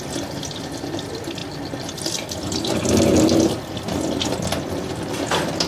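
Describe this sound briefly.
Tap water running into a stainless steel sink and splashing off a sheet of stained maple veneer being rinsed under the stream.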